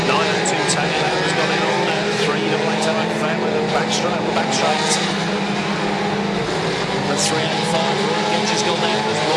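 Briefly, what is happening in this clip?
Engines of a field of banger racing cars running and revving together, pitches rising and falling as they race, with frequent short sharp knocks and bangs from car-to-car contact.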